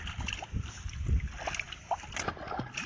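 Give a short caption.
Shallow river water splashing and sloshing around a wading person handling plastic-bottle fish traps, with water pouring out of a bottle and many sharp clicks and knocks of plastic bottles being handled.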